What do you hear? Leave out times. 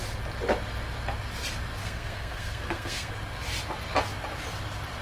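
Scattered light knocks and clicks of bamboo craft items being handled, about eight in all.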